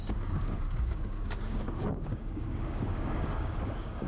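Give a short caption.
Fire engine's diesel engine running with a steady low rumble, with knocks, clicks and the rustle of gear as a firefighter climbs down out of the cab.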